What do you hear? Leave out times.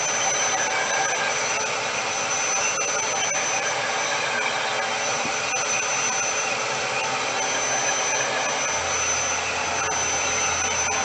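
RevAir reverse-air hair dryer running steadily on a raised setting, drawing a section of damp hair into its wand.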